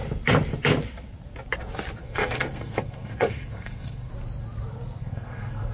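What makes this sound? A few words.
chopping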